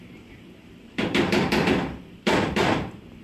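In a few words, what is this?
knocking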